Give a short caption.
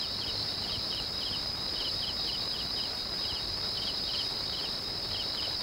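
Night insects, crickets, chirping.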